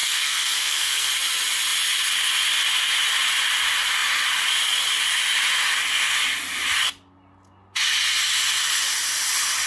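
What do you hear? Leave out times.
Fengda starter-kit airbrush spraying paint.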